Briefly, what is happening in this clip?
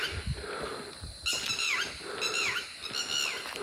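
Wild animal calls.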